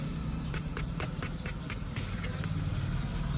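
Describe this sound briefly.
Low, steady rumble of a car's road and engine noise heard from inside the cabin, swelling and easing a little.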